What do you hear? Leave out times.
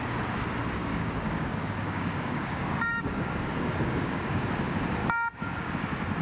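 Emergency ambulances driving through city traffic with their two-tone sirens sounding, alternating steady pitches over the engine and tyre noise.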